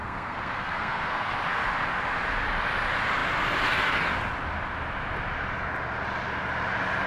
Солитьюд, Штутгарт, Германия - Walking around Akademie Schloss Solitude
The Akademie Schloss Solitude and neighborhood: forest, vehicles, castle visitors.
Roland R-26. Early Spring.